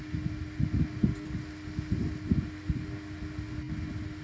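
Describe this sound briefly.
Background noise on a computer microphone: a steady hum with an uneven low rumble beneath it, like a fan or air conditioning.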